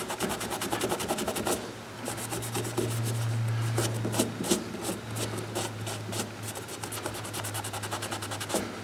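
Cotton rag dampened with gun-scrubber solvent rubbing back and forth on a rifle's steel barrel around the front sight, in quick repeated scrubbing strokes. The rag is cleaning marks off the barrel. A low steady hum runs underneath.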